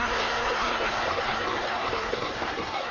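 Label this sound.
water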